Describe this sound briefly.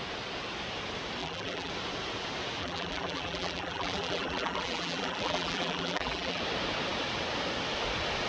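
Tat Mok waterfall.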